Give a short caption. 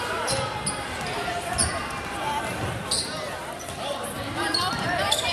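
Basketball bouncing on a hardwood gym floor as players dribble up the court, a string of short thuds, with indistinct shouts from players and spectators in the echoing gym.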